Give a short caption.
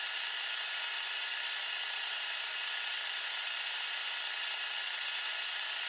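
Life-sized LEGO vacuum engine running steadily on suction from a vacuum hose. It makes an even, high, whirring mechanical noise with no low end, and a thin high whine runs through it without change.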